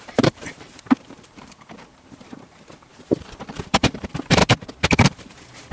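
Sharp clicks and knocks of hand work as an in-line fuse holder is fixed to a caravan wall panel with a cordless driver, bunched into a quick run of knocks a little past the middle.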